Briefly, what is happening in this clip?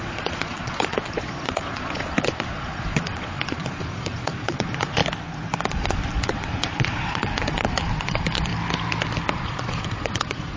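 Light rain: scattered raindrops tick sharply and irregularly close by, over a faint steady hiss.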